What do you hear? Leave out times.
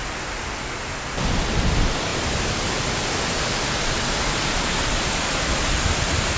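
Roar of the Khandadhar waterfall.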